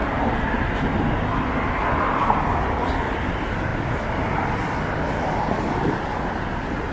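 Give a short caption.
Street traffic.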